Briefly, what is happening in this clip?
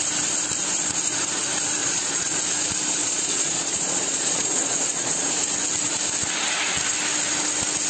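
MIG (gas-shielded wire-feed) welding arc on steel plate, driven by an automatic welding carriage, running with a steady, even hiss and a steady hum beneath it.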